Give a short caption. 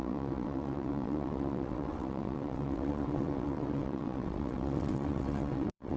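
Steady road and engine noise of a car cruising on asphalt, heard from inside the cabin: an even low rumble with a constant hum.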